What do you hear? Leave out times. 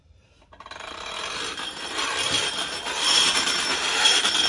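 Gear train and flywheel of a large, hand-machined flywheel-powered toy car whirring with a gear rattle, in three runs that each build up and die away, the first cut off abruptly. The builder believes the rattle means a poorly chosen gear or gears not meshed at the proper depth.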